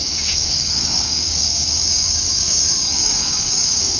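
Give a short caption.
Steady, high-pitched drone of an insect chorus, with faint murmur of people's voices underneath.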